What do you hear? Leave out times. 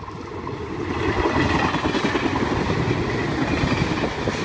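Caltrain diesel commuter train of bilevel gallery cars passing close at speed, its wheels clattering over the rail joints.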